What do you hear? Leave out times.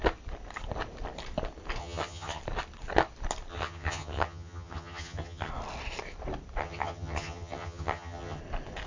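Close-miked chewing and wet mouth smacks from a mouthful of spicy chicken curry and fried rice eaten by hand, with many short, irregular clicks.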